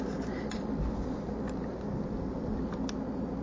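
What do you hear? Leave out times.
A few faint, scattered clicks and taps of a plastic action figure being handled, over a steady low hum.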